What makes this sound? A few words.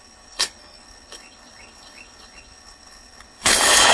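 rifle shot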